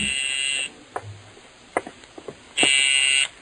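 Apartment door buzzer sounding twice: a buzz of about a second, then a second shorter buzz about three seconds in, with a few light clicks between them. It signals a caller at the door.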